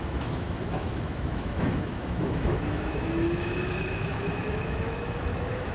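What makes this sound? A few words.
tram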